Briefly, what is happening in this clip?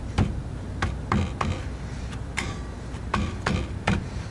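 Light clicks and taps from a rear drum brake assembly as gloved hands handle the newly fitted brake shoes and springs. About a dozen sharp clicks come at irregular intervals.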